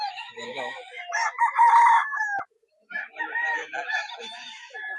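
Gamefowl roosters crowing. One long crow starts about a second in and breaks off abruptly. After a brief silence, more crowing and clucking follow.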